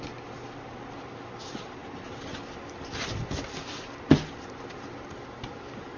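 Hands handling a cross-stitch kit's printed fabric and embroidery floss on a table. There are a few light clicks, a soft rustle in the middle, and one sharp knock just under four and a half seconds in, all over a steady low hum.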